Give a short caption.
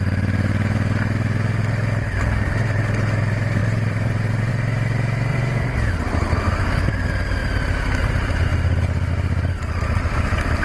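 Honda Varadero XL1000's 996 cc V-twin engine running under way, heard from the bike, its note rising and falling with the throttle.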